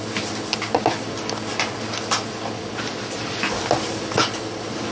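Border Collie puppies play-fighting, giving a handful of short, sharp clicks and squeaks. The loudest come as a close pair about a second in and two more about four seconds in.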